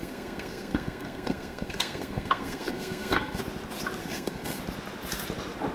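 Fingers pressing and rubbing the damp leather sole edge of a cowboy boot, folding the wetted channel lip back down over fresh stitching, with faint scattered ticks and light taps of leather being handled.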